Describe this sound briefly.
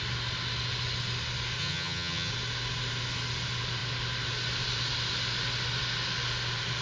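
Steady aircraft jet noise from the airfield.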